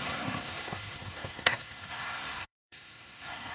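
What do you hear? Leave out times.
Minced garlic sizzling in oil in a nonstick frying pan, with a utensil clicking and scraping against the pan as it is stirred.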